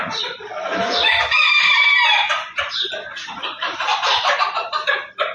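Chickens calling, with a rooster crowing loudly about a second in, followed by a quick run of short clucks.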